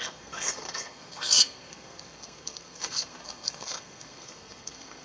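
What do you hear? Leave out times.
Shiba Inu chewing and gnawing on a pink ball: irregular bursts of wet, crackly mouthing sounds with pauses between.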